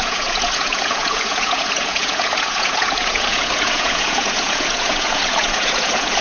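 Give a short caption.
Small stream flowing over rocks: a steady, even rush of water with fine splashing and little low rumble.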